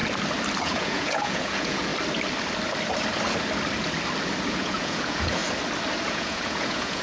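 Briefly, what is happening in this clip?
Shallow forest stream running steadily, with frequent short splashes and clicks as an Akita inu wades and steps about in the water.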